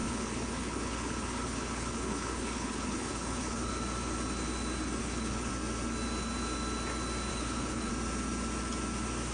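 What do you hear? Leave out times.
Hauser S 35-400 CNC jig grinder switched on and running: a steady mechanical hum and hiss with a thin, high, steady whine.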